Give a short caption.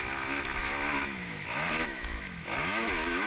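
Motocross dirt bike engine revving hard and easing off again and again.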